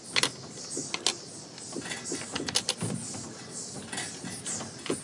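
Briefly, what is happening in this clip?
Plastic glazing packers being handled and set down on a plastic window frame: faint, scattered clicks and taps, a few of them sharper.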